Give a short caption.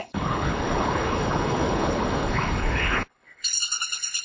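A string of separate animal calls.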